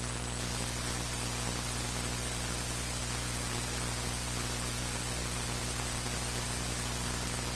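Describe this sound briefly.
Steady electrical mains hum with static hiss and a thin high-pitched whine, unchanging throughout: noise from a faulty recording audio chain, with no speech.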